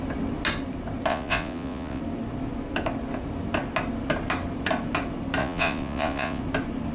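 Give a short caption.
Teaspoon clinking against a drinking glass while stirring potato starch into water.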